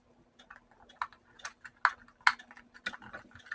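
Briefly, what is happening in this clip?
Irregular clicks, taps and scrapes of a small plastic electric blanket controller case being handled and pried apart by hand, over a faint steady hum.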